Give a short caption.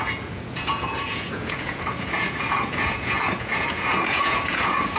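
Rusty steel wheel hub of an old John Deere two-bottom trip plow being wiggled back and forth on its seized axle, giving irregular metal clicks, scrapes and short squeaks as the loosened hub starts to move.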